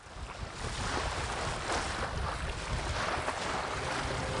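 Wind and rushing water as a sailing yacht's bow cuts through choppy waves, a steady wash that fades in at the start. Near the end a low steady tone and a higher held tone come in over it.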